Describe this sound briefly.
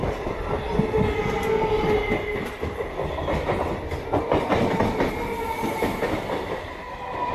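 Electric multiple unit traction motors screaming: a whine at several pitches that slowly shifts, with wheels clattering over rail joints as two suburban EMUs pass each other on adjacent tracks.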